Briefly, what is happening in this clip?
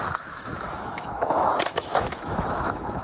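Skateboard wheels rolling on a concrete bowl, a continuous rolling rush that swells and fades as the board carves the transitions. Sharp clacks and knocks of the board and trucks come now and then.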